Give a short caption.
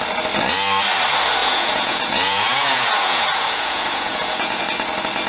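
Farmertec G395XP, a 94 cc two-stroke chainsaw engine with a tuned exhaust pipe, running on a dyno. The revs swing up and down.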